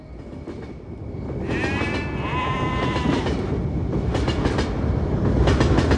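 A low rumbling noise that swells and then fades, with high whistle-like tones about one and a half and two and a half seconds in and a few sharp clacks near the end.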